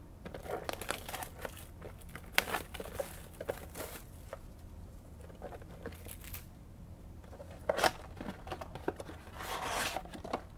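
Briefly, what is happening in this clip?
A sealed Bowman baseball card box being torn open and handled by hand.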